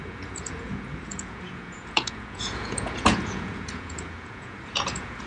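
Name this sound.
computer mouse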